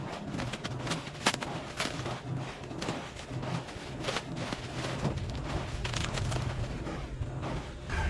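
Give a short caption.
Bubble wrap and plastic film crinkling and crackling as they are pulled off a white plastic dish drainer basket, with clicks and knocks of the rigid plastic being handled.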